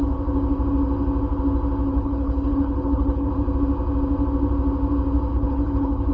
Mont-Saint-Guibert, Belgique - The dump
This factory is using biogas in aim to produce energy. Gas comes from the biggest dump of Belgium. Recording of an enormous burning torch, using contact microphone.
Mont-Saint-Guibert, Belgium